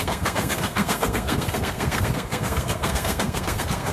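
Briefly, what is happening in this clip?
LNER B12 4-6-0 steam locomotive No. 8572 running at speed, heard from a carriage window just behind it: a continuous rapid, rhythmic chuffing and clatter of exhaust and wheels over the rails, over a heavy rumble of wind and running gear.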